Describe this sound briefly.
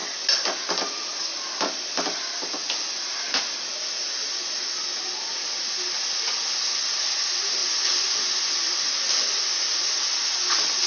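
Coconut, coriander and ginger-garlic masala paste sizzling in hot oil in a pan, with a spoon scraping and clicking against the pan as it is stirred.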